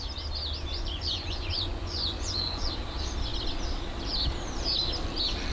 Srem, Puchalski's urban park near the hospital, swamps - swamps in the summer morning
recorder early morning, birds and insects were very active, but h4n mics didn't get the detalis as well all the stereo image. as if the air was trembling from all the noise. unfortunately inevitable car sounds in the background
4 July 2010, ~04:00